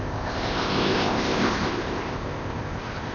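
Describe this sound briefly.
Small sea waves washing over the rocks at the foot of a seawall.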